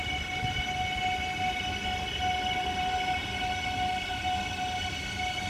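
Melbourne High Capacity Metro Train, an electric multiple unit, passing slowly: a low rumble of wheels on rail with a steady whine of several pitches that holds the same note throughout.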